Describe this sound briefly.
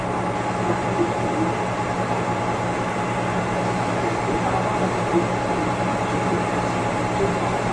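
Steady background hum and hiss of running equipment, with a few constant low hum tones underneath and no change throughout.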